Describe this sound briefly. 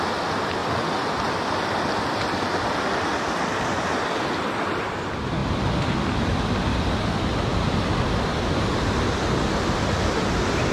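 Steady rush of a mountain creek and waterfall cascading over rocks.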